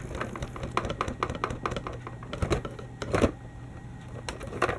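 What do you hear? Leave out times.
Irregular plastic clicking and clattering as a toy articulated bus is handled and moved over plastic Lego train track, in quick flurries with pauses between.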